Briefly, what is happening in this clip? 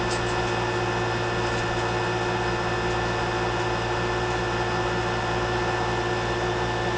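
A steady machine hum made of several fixed tones, like a fan or appliance running in a small room.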